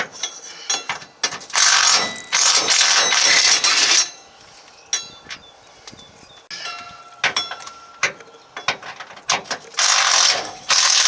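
Cordless impact wrench running in two bursts of about two seconds each as it takes out the upper bolts of an S10 pickup's rear shock absorber, with scattered metal clinks between them as the shock is worked free.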